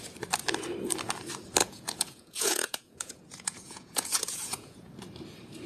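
Foil booster-pack wrapper crinkling and rustling as the cards are pulled out of it: a string of small crackles with two louder rustles, about two and a half and four seconds in.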